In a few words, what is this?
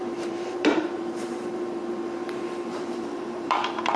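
planer parts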